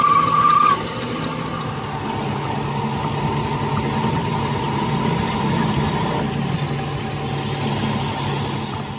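A machine-shop machine tool running steadily with a low hum, a brief louder high whine in the first second.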